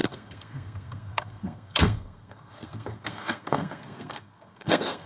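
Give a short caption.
About a dozen irregular sharp knocks and clicks.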